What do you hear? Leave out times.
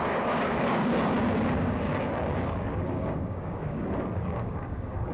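Fighter jet's engine noise during a low display pass.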